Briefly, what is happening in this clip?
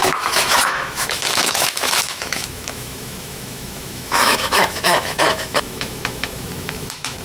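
Unboxing a Canon Ivy Cliq 2 instant camera printer: cardboard and paper packaging rustling, crinkling and tearing, with many light clicks and taps as parts are handled.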